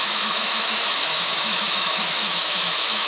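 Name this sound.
wire wheel grinder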